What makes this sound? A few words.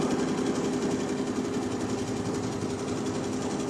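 embroidery machine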